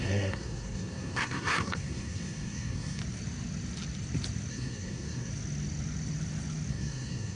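Steady high insect chorus, an even drone held throughout, with a few sharp clicks about a second in.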